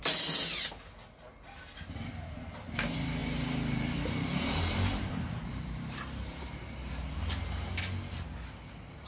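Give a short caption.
Cordless drill-driver running in short bursts as screws are backed out of a scooter's plastic front cowl, with clicks and knocks of the plastic panels being handled.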